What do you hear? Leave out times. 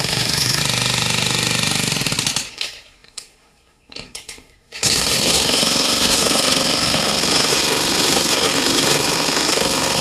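Pro Tools 50 mm, 1600 W electric demolition hammer breaking up a concrete slab with its chisel bit, running in a continuous rapid hammering.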